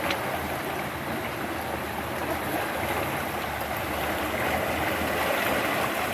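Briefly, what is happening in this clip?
Swift, shallow river current rushing steadily.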